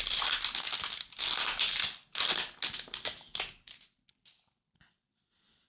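Trading card pack wrapper being torn open and crinkled by hand, a dense crackling that stops about three and a half seconds in.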